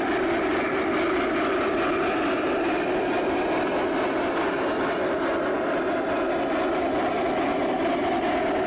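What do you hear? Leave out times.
Large-scale model train running on the layout: a loud, steady rumbling running noise with no breaks.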